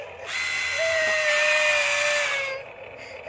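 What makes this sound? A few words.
RC excavator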